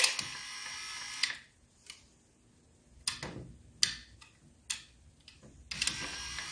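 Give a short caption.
Hirschmann power antenna motor running in short spells, its worm gear drawing the mast drive cable back into the housing, with clicks and ticks from the gears and the handling of the unit.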